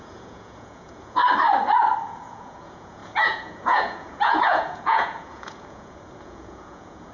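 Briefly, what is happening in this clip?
Border collie barking in short bursts of two to four sharp barks.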